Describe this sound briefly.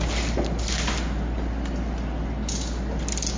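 Plastic template film rustling and crinkling in short bursts as it is unrolled off its roll and handled against a board, over a steady low hum.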